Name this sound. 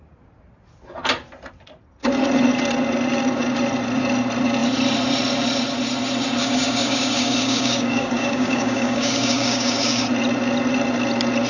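lathe drilling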